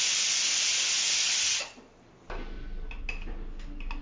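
Aluminium pressure cooker venting steam through its weight valve in a loud, steady hiss, releasing its pressure before opening; the hiss cuts off about two seconds in, followed by a few light clicks.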